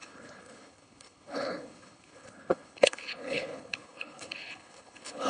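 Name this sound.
breathing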